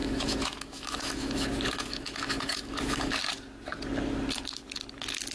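A small cardboard blind box being handled and opened, then a foil blind bag crinkling and tearing as it is pulled open by hand: irregular crackling and rustling.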